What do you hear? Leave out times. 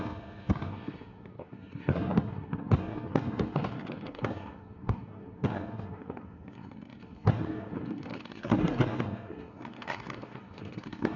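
Fireworks going off in a continuous barrage.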